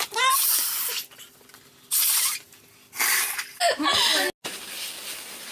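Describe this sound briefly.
Several short, breathy sneeze bursts from young women.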